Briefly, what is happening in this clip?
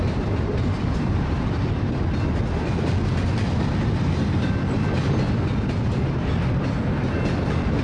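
Double-stack intermodal train's well cars rolling past: a steady, loud rumble of steel wheels on the rails with frequent clicks over the rail joints, and a few faint, brief high-pitched whines.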